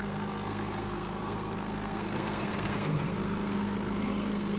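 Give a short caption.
JCB 3DX backhoe loader's diesel engine running steadily while the front loader works soil.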